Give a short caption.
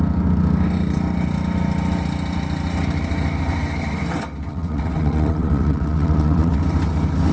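Compact tractor engine running steadily under load while its front-mounted flail mower spins and cuts through dry reeds and scrub.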